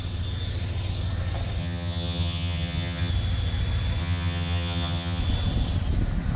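Radio-controlled Align T-Rex helicopter in flight: its motor and rotor head give a high whine that wavers slightly in pitch and cuts off about six seconds in as it sets down. A steady low rumble runs underneath, and near the end come a few light knocks.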